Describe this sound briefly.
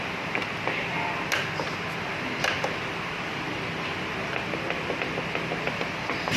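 Scattered light clicks and taps of hands handling the plastic parts of a Sharp AR-6020D copier.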